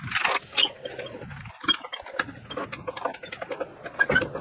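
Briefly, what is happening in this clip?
Red Pittsburgh 3-ton hydraulic floor jack being slid under a car and pumped to lift it: irregular squeaks and clicks from the jack's moving parts.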